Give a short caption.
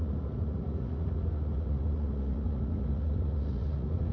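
Diesel train's engines pulling away from a standstill and accelerating, heard from inside the passenger car.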